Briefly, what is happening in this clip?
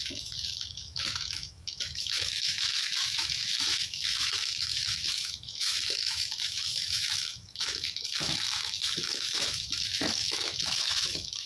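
Puppies chewing, mouthing and tugging at a plush toy while scuffling on fleece bedding: a steady rustling, chewing noise broken by many small clicks.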